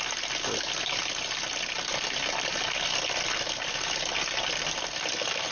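Steady splashing of a thin water stream falling from a hose into a trough below.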